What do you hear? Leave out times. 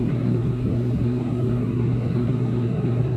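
Reef aquarium equipment running: a steady low electrical hum from the circulation pumps with a wash of water-flow noise over it.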